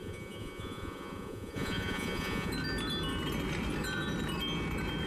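Wind chimes ringing irregularly in strong gusty wind, over a steady rush of wind. About one and a half seconds in it gets louder, with denser chiming and a stronger rush.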